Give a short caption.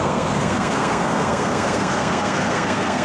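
Steam jetting from geothermal vents: a steady, unbroken roar of rushing steam.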